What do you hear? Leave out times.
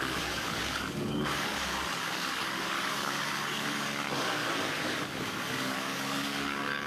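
Claas Xerion 5000 tractor driving a TP 400 wood chipper through whole tree trunks: a steady rushing noise of wood being chipped and blown out, over the tractor's engine.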